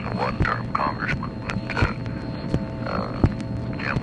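Dictabelt recording of a telephone line: a steady hum with a soft thump about every one and a half seconds, under faint, muffled telephone speech.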